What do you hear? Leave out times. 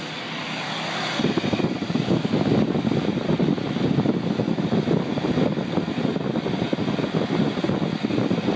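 Chevy S10's 2.8 L V6 with throttle-body injection, revved by hand at the throttle.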